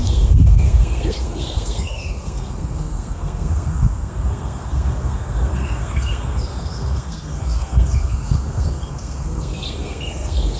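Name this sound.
birds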